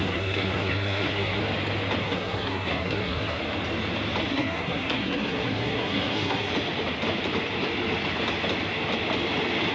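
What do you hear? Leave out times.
Passenger coaches of a Thai express train rolling past close by at speed, a loud steady rush of wheel and rail noise.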